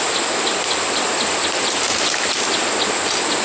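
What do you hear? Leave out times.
Steady rush of a flowing river, with frequent short crackling rustles as bundles of cut fern fronds brush through dense fern undergrowth.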